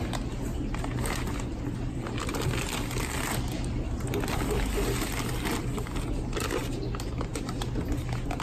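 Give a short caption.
Plastic fish-shipping bags crinkling and rustling as they are handled in a styrofoam-lined cardboard box, with a few sharp knocks from the box and lid being moved.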